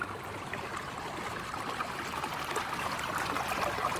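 Steady trickle of running water, with faint scattered splashes and ticks.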